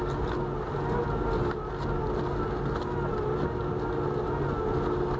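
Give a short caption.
Slow-speed wood shredder running steadily under load, its drive giving a constant hum with a few held tones, while its toothed rotor grinds a log with scattered cracks and snaps of splitting wood.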